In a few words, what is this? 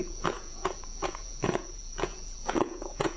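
ice chewing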